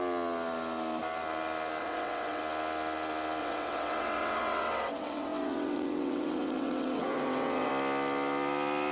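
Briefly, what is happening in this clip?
Kawasaki Ninja 250R's parallel-twin engine running hard at high revs under racing load.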